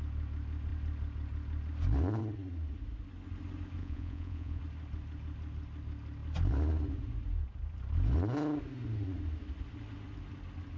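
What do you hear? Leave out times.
Volkswagen MKIV GTI's 2.8-litre VR6 idling through a Borla aftermarket exhaust.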